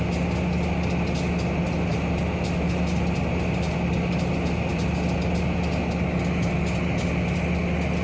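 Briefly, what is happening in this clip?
A train's diesel engine running with a steady low hum.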